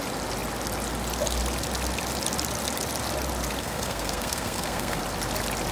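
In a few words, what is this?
water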